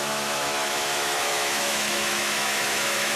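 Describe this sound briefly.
Mini modified pulling tractor's supercharged engine running flat out as it drags the sled down the track.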